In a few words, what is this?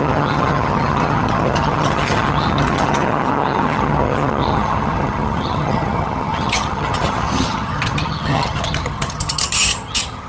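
chainsaw handling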